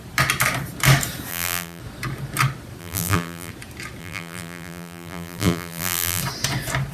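Scattered light clicks and taps of a precision screwdriver and hands on a laptop's plastic bottom cover as its screws are driven back in, with a short scrape about six seconds in.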